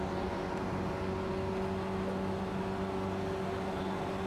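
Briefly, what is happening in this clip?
MT54 traction motors of a JR 185 series electric train growling at a steady pitch as the train cruises at speed, heard inside the motor car, over the rumble of wheels on the rails.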